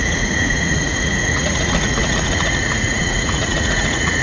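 Rainforest insect chorus: several steady, high-pitched shrill tones held at different pitches at once, with a few faint ticks.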